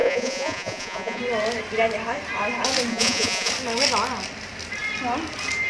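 Indistinct voices talking quietly, softer than the main speaker's nearby talk, with no clear words.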